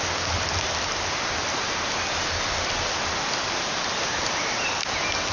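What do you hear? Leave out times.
Steady rushing outdoor background with a few sharp pops from a campfire's bed of glowing embers.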